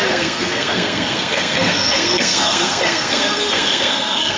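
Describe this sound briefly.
Indian Railways EMU local train coaches rolling past on the rails, a steady rumble of wheels on track.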